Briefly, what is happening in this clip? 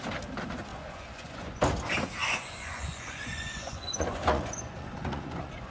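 Rear-loader garbage truck's engine running steadily, with several sharp bangs of plastic wheeled trash carts being handled and tipped into the hopper.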